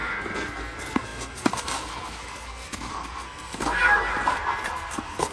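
Tennis ball being hit with rackets and bouncing on a clay court during a rally: a few sharp knocks, one loudest about one and a half seconds in, over a steady low hum.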